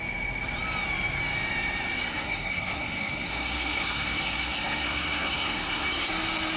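Hydraulic system of a 1/14-scale CAT 330F RC excavator running as the boom and bucket move: a steady high whine, with other tones that bend up and down as the machine works.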